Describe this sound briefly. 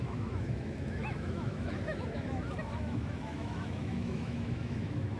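Outdoor crowd chatter, many voices talking at once in the background over a steady low rumble.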